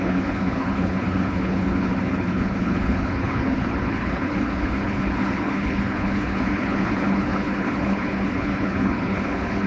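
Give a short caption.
Interior running noise of a BN PCC tram under way on rails: a steady rumble with a steady low hum.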